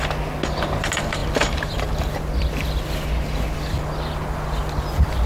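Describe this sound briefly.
Scattered sharp clicks and knocks from the metal polytunnel hoops and their foot brackets being handled.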